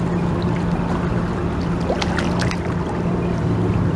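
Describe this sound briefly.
A steady low motor hum over wind and water noise.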